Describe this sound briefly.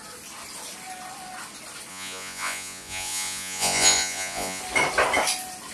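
Dishes and cutlery clinking and clattering as someone works at a kitchen counter.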